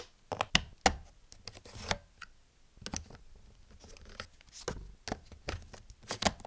Sound effects > Objects / House appliances
Camera SD Card and Battery Inserting and Removing
The sounds of an SD Card and Battery being inserted to and removed from an EOS R10 camera. Recorded with a 1st Generation DJI Mic and Processed with ocenAudio
dslr, photography, mirrorless, video, sd, battery, canon, card, camera, photo, click